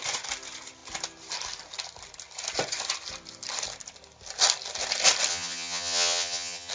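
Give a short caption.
Clear plastic wrapping crinkling as it is pulled off a copper-clad PCB board and handled.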